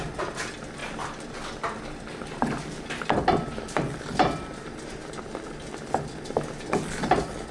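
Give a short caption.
Wooden spatula stirring melting chocolate in a glass bowl over a pan of hot water, scraping and tapping irregularly against the glass.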